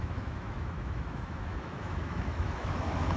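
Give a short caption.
Motorcycle engine running steadily as the bike rolls slowly forward, with road and traffic noise, heard from the rider's seat as a low rumble.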